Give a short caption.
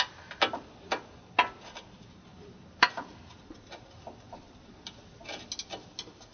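Hand tools working a seized bumper fastener on a 1988 Toyota Land Cruiser FJ62: about a dozen sharp, irregularly spaced clicks and taps.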